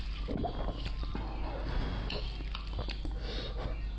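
Close-miked wet chewing and mouth smacks of a person eating saucy black-bean fire noodles, with scattered short clicks. More noodles are being slurped in near the end.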